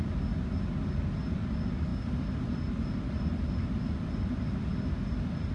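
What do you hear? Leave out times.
Interior of a Shinano Railway 115-series electric train under way: a steady low rumble of the running train, wheels on rails and the carriage's running gear.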